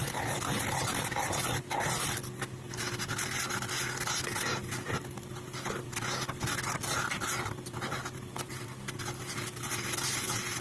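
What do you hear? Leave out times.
Felt-tip marker scratching on paper while a plastic Spirograph gear wheel is rolled around inside its toothed ring, its teeth giving faint, rapid clicking.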